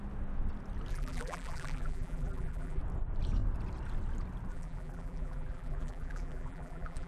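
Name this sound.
lake waves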